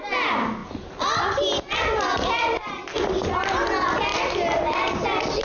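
Young children's voices chanting together on a stage, with a few sharp hand claps among them.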